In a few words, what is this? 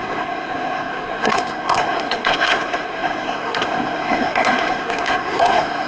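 power drill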